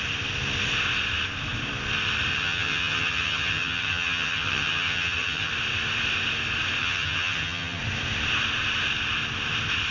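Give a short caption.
Dirt bike engine running at a steady cruising speed on a gravel track, its note holding nearly level with a few small shifts in pitch, under heavy, constant wind rush on the helmet-mounted microphone.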